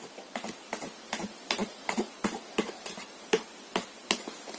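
Toy hammer tapping on the cardboard nails of a board book: a quick, uneven run of light taps, about three a second, with the hardest two near the end.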